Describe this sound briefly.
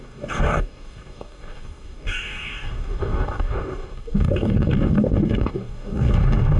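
A scuba diver breathing through a regulator, heard underwater. Hissing draws alternate with rumbling bursts of exhaled bubbles, about five breaths in all.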